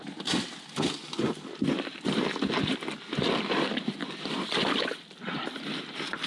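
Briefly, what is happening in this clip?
A few sharp knocks of stones being handled.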